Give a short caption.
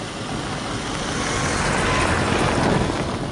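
A vehicle passing by.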